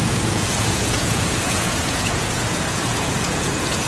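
Masala frying in oil on a hot flat griddle (tawa), sizzling steadily.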